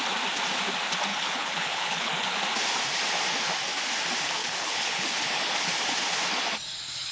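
Small forest stream and cascade rushing steadily over rocks into a pool. About six and a half seconds in it cuts off suddenly to a much quieter background.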